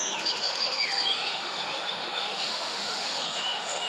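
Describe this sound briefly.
Outdoor ambience of small birds chirping now and then over a steady background hiss.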